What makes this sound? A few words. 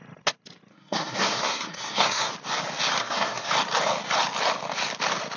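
shovel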